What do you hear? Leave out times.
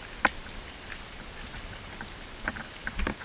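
Bicycle riding uphill over a cracked, patched concrete path: a low rumble with scattered, irregular clicks and knocks as the bike rattles over the rough surface.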